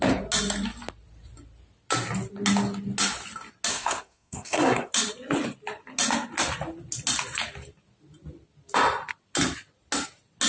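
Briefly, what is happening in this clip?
A plastic spoon tossing peeled rambutan fruit in a stainless steel bowl.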